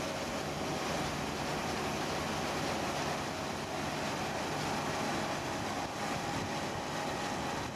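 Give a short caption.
New Holland 8060 combine harvester running as it harvests standing grain.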